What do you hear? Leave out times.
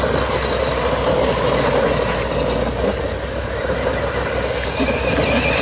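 Axial Wraith RC truck driving over grass.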